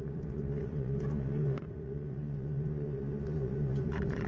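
Cabin noise of an Airbus A340-600 taxiing: a steady low hum with a steady tone above it. A click and a sudden small drop in level come about two seconds in.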